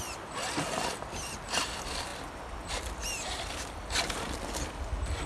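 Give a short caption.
Redcat Gen8 Scout II RC rock crawler working its way over dirt and rock. Its electric motor and gear drive whir in short, repeated bursts, and its tyres crunch and scrape.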